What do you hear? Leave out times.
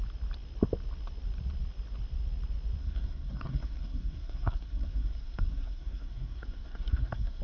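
Muffled underwater pond sound heard through a GoPro's waterproof housing: a steady low rumble of moving water with scattered small clicks and pops.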